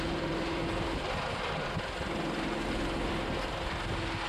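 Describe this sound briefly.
Forklift engine running steadily while it works beside the trailer.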